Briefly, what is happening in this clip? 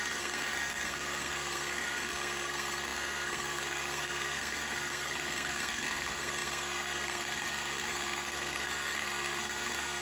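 Stihl MS 170 two-stroke chainsaw engine, being set up to run on methanol, idling steadily while its carburetor is adjusted.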